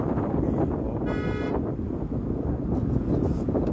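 A vehicle horn honks once, about half a second long, a little over a second in, above a steady loud rumble of traffic and wind on the microphone.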